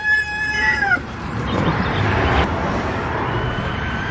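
Rooster crowing: a long held note that drops away about a second in. A fainter, thinner held call follows near the end.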